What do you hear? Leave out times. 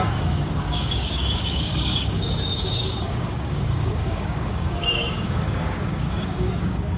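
Busy city road traffic: a steady low rumble of passing vehicles.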